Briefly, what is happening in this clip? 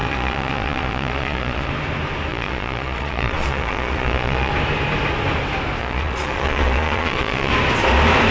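Tatra truck driving along a rough track, heard from inside the cab: steady diesel engine running with cab noise and rattle.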